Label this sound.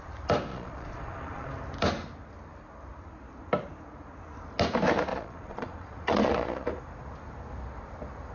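hand tools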